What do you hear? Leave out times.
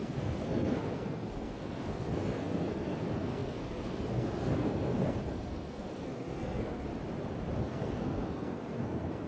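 Ocean surf washing in.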